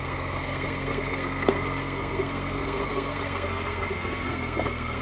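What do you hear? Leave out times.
Motorcycle engine running at steady revs while riding, picked up by a helmet camera along with wind rush.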